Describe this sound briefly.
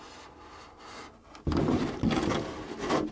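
A scoring tool scratching along the thin clear polycarbonate shell of an RC truck body, with the shell knocking and rustling as it is held and turned.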